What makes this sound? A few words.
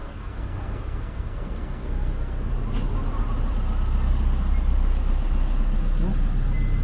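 traffic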